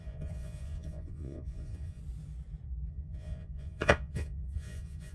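Hands pressing and rubbing a freshly glued flap of cardstock flat, paper rustling against paper, with a sharp tap about three and a half seconds in.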